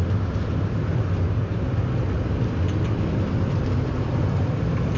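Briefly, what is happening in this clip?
Roller coaster train running on its track, heard from a seat on board.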